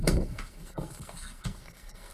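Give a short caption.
Plastic shrink wrap being torn and peeled off a sealed trading-card hobby box, crinkling.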